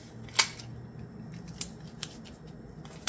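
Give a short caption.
Scattered small clicks and taps as strips of double-sided foam tape are pulled from the roll and pressed onto a sheet of card paper.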